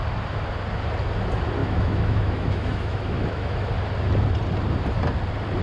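Wind buffeting the microphone over a steady low drone from a small fishing boat's engine.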